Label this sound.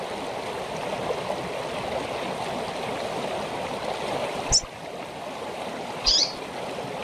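seedeater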